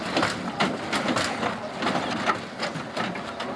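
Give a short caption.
Lowrider mini pickup's hydraulic suspension hopping the front end.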